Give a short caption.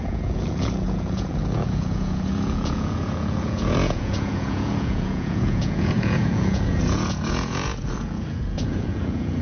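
Can-Am Renegade XMR 1000 ATV with aftermarket exhaust.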